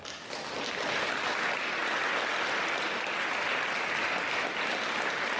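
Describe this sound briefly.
Audience applauding.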